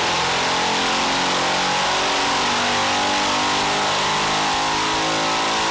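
Predator 212 Hemi-based 223cc stroker engine, a single-cylinder four-stroke, at full throttle under load on an engine dyno. It revs steadily upward from about 5,000 to about 6,000 rpm during a dyno pull.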